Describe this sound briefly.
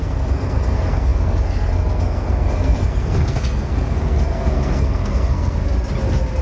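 Volvo B7TL double-decker bus under way, heard from the lower deck: the six-cylinder diesel drones steadily, with occasional knocks and rattles from the body.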